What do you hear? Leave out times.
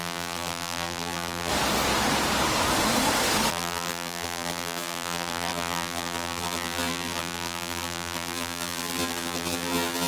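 Steady hiss of rain falling on a city street, with traffic noise underneath.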